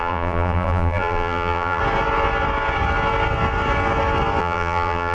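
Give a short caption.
Diesel locomotive air horn blowing the grade-crossing signal: two long blasts, a short one and a final long one, a chord of several steady tones. After the horn stops, the locomotive's diesel engine rumbles low and its passenger cars pass close by.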